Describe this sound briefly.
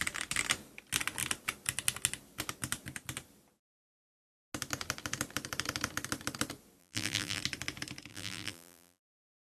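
Typing on an MW65 (Cheap 68) gasket-mount custom mechanical keyboard in a clear acrylic case.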